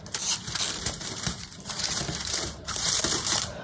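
Mesh netting crinkling and rustling as it is bunched up in the hands, in irregular bursts, loudest about half a second in and again near the end.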